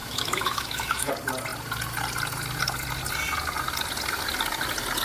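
Sugarcane juice pouring steadily from a juice machine's brass tap into a plastic cup, over a steady low hum.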